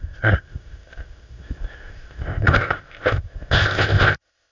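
Snowboard sliding and scraping over packed snow, with wind rushing on a GoPro's microphone. Several louder scraping bursts come in the second half, and the sound then cuts off abruptly just before the end.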